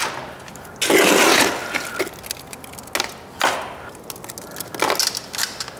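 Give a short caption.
Wet concrete being scooped by hand from a mixing tub and dropped into a galvanized sheet-metal ring form, with wet scraping and sloshing.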